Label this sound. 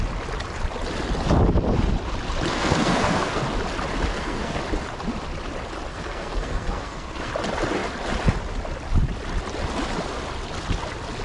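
waves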